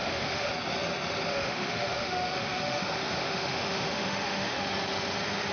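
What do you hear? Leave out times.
Tractor diesel engine running steadily under heavy load as it tows an off-road SUV up a grassy slope on a tow strap.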